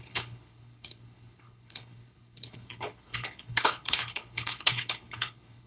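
Typing on a computer keyboard: irregular key clicks, sparse at first and coming in quicker runs in the second half, over a faint steady low hum.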